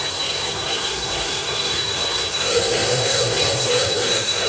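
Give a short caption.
A 20 V cordless drill turning a small wind turbine generator's shaft at low speed with a steady whine.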